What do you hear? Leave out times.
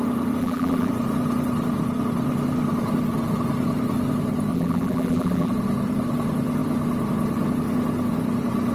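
Triumph Tiger 1050 Sport's inline-three engine through an SC-Project SC1-R titanium muffler, running at steady revs.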